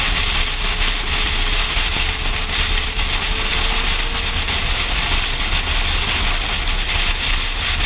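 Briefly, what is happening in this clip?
Heavy wind rush on a helmet-mounted camera at highway speed, with a motorcycle engine running underneath.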